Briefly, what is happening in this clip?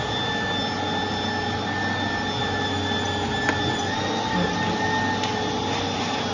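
Irregular sharp taps and knocks as a new axle seal is worked into the transmission case, over a steady hum.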